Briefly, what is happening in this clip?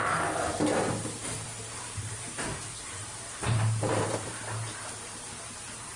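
A slotted metal spoon scraping and clinking against a metal kadhai and a steel plate as deep-fried potato balls are lifted out of the hot oil, which sizzles under it. The clatters come in a few separate bouts.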